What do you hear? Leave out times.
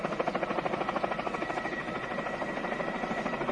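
Helicopter rotor chop.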